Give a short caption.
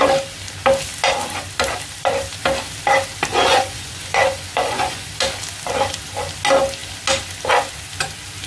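Steel spoon stirring and scraping shallots and chilli powder frying in oil in a nonstick frying pan over low heat, in quick, even strokes, with a faint sizzle underneath.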